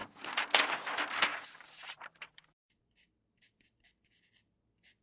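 A sheet of paper rustles and crinkles as a page turns, fading out about two and a half seconds in. Faint, short scratches of a pencil writing on paper follow.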